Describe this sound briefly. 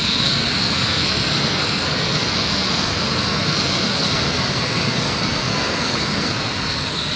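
B-1B Lancer's four General Electric F101 turbofan engines running at taxi power: a steady jet roar with a high whine.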